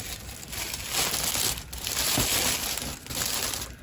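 Clear plastic packaging crinkling and rustling in irregular bursts as it is handled, with a tote bag sealed inside.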